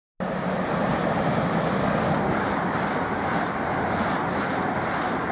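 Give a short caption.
Express trains passing at speed.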